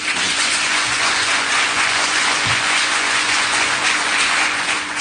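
Audience applauding: many people clapping steadily, fading away near the end.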